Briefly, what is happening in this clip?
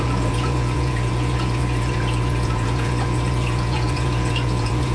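Aquarium running: a steady low electric hum with faint trickling and bubbling water.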